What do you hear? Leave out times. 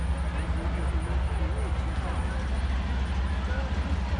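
Heavy vehicle engines running with a steady low rumble, under faint voices of people talking in a crowd.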